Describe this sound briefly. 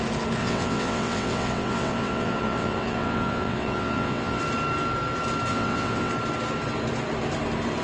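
Vacuum cleaner running steadily, with a low hum and a high whine that drops out now and then, as it sucks up paper confetti and small beads, which crackle as they are drawn into the nozzle.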